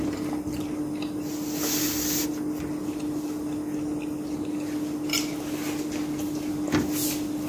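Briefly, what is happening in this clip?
Metal fork and spoon clinking and scraping against a plate of rice during a meal, in scattered sharp clicks.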